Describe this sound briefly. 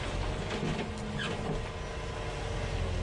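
Volvo EWR 150E wheeled excavator's diesel engine running steadily.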